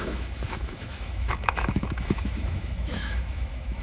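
Light, irregular taps and rustling of small foam toy bullets being scooped up by hand from bedding.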